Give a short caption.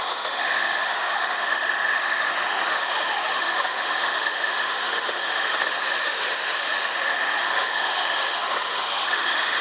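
Husqvarna Aspire 18-volt cordless hedge trimmer running steadily, its double reciprocating blades chattering as they cut through hedge foliage and woody stems, with a steady motor whine.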